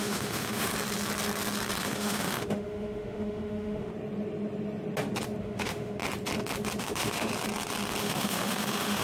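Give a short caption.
Flux-core wire-feed welding arc from a Hobart Handler 120 MIG welder, crackling steadily.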